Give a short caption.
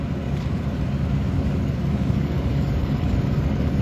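Heavy diesel-powered aggregate machinery, a tracked screening plant and stacker conveyor, running steadily with a deep engine hum.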